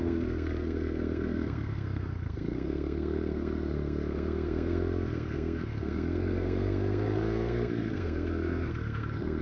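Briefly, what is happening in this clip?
SSR pit bike's single-cylinder four-stroke engine running as it is ridden, its pitch climbing a few times early on as the throttle opens.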